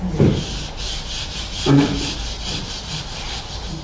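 Whiteboard eraser wiping the board in repeated back-and-forth strokes, a rippling rubbing hiss. Two brief louder sounds stand out, about half a second and two seconds in.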